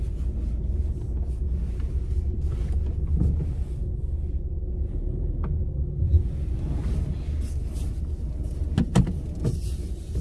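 A car's engine running at low speed, heard from inside the cabin as the car is reversed a short way in a parking lot. The rumble is steady, with a couple of brief knocks about nine and a half seconds in.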